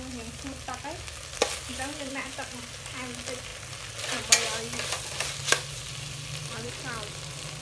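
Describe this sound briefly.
Frog meat sizzling in a stainless steel pot as it is stirred with a metal ladle, cooking down until its juices dry off.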